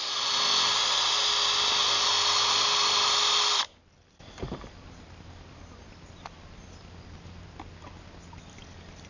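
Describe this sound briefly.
Cordless drill running as it enlarges the peg hole in a rubber airbag end pad: a short run.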